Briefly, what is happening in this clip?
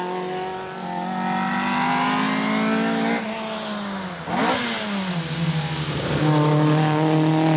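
BMW 2002's four-cylinder engine at high revs under hard acceleration, climbing in pitch through each gear and dropping sharply at each gear change. Several times the car goes past and the pitch sweeps down.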